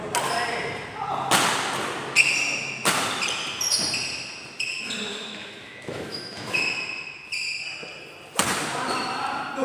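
Badminton rally: a string of sharp racket hits on the shuttlecock, about one to two seconds apart, echoing in a large hall, with short high-pitched sneaker squeaks on the wooden court between the hits.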